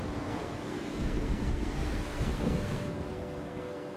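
Ocean surf breaking on a beach, a steady wash of noise that grows louder about a second in, with wind buffeting the microphone.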